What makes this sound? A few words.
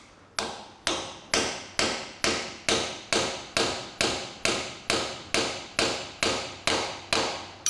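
hammer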